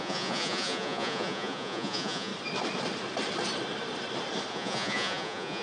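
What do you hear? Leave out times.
Freight train of container flat wagons rolling past, the wheels clattering over rail joints and points in a stream of sharp clicks.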